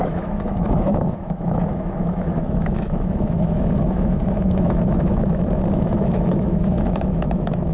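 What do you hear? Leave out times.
Mountain bike rolling fast over a loose gravel track: a steady rumble and hum from the knobby tyres on the stones.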